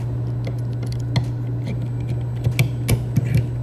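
Light clicks and taps of a Klein Tools 7-in-1 nut driver's nesting metal sockets being fitted back together by hand. One click comes about a third of the way in, and a cluster of sharper clicks follows in the second half. A steady low hum runs underneath.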